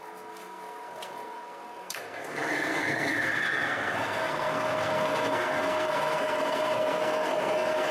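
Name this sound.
drill press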